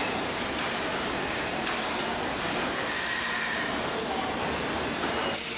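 Steady factory-floor noise: an even, continuous rush of machinery and cooling fans.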